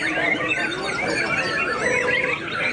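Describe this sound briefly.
White-rumped shamas (murai batu) singing in competition, several at once: a dense, unbroken tangle of quick whistles, chirps and trills.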